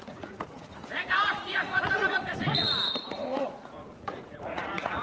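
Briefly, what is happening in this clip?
Players' voices calling out on an outdoor basketball court, over the quick patter of sneaker footsteps running on concrete and a basketball bouncing.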